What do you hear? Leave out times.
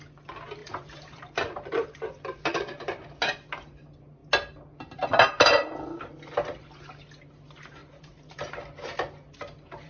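Dishes being washed by hand in a sink of water: china plates clinking and clattering against each other and the sink.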